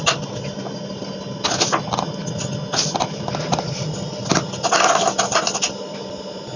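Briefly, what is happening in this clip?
A metal spoon whipping instant coffee in a ceramic bowl, scraping and clicking fast against the bowl.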